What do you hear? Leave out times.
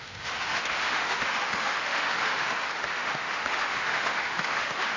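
Audience applauding in a hall.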